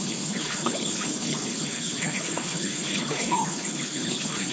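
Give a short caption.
Pond-side outdoor ambience: a steady high insect drone over low, even background noise.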